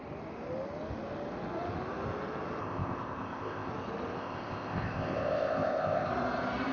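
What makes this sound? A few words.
electric motorbike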